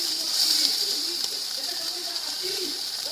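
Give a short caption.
Meat sizzling over hot coals in a masonry stove's firebox, a steady hiss.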